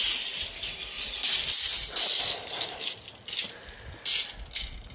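Footsteps and shuffling on loose wood-chip mulch: a few irregular crunches and scuffs, the loudest about one and a half seconds in.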